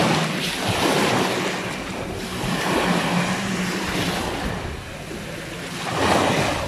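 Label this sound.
sea waves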